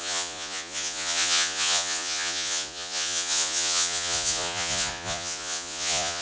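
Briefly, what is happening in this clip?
Metallic gold film and a clear plastic bag crinkling and crackling as they are handled and smoothed by hand: an irregular run of small crackles.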